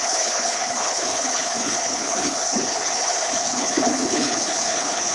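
LNER A4 three-cylinder Pacific steam locomotive 60007 moving slowly toward the listener, with a steady hiss of escaping steam. Quiet voices murmur underneath.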